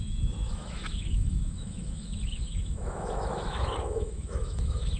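Rural outdoor ambience: a steady low rumble with a few faint bird chirps, and a brief rustling noise about two and a half seconds in.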